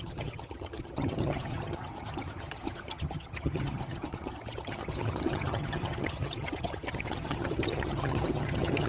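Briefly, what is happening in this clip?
Kayak paddle strokes in canal water, with water pouring and dripping off the blades in an uneven rhythm, and now and then a low thud.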